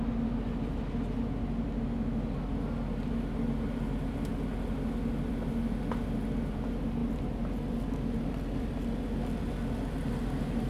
In the fishing port, Traffic Sound
Zoom H2n MS +XY